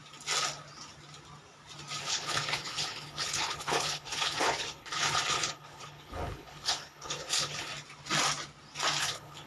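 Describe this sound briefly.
Rustling and scraping with light clicks and taps as gloved hands work at a kitchen counter, coming in irregular spells, over a faint steady hum.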